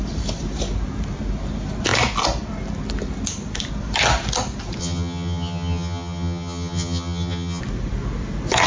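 Clear slime being stretched and pressed by hand, giving short bursts of sharp pops and crackles: a cluster about two seconds in, a few more around four seconds, and another near the end.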